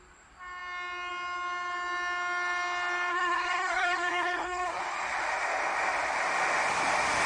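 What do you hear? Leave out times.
Renfe electric locomotive running light through a station.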